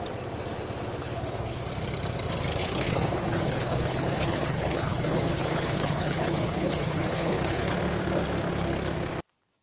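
A 1948 Ford 8N tractor's engine and a Honda Foreman Rubicon 500 four-wheeler's engine running together under load in a chain tug-of-war, as the tractor drags the four-wheeler backward. The engine noise grows louder one and a half to two and a half seconds in and cuts off suddenly near the end.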